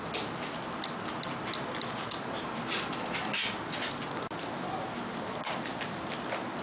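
Irregular small ticks and clicks of a hand-poke tattoo needle pricking ink into skin, a couple of them sharper, over a steady hiss.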